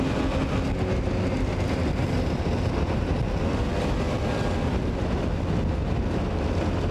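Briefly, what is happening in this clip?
Motor scooter's small engine running under way, its pitch rising and falling as the throttle changes, over steady road and wind noise.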